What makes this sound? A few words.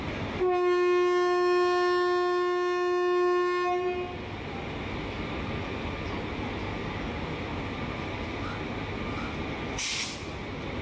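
train horn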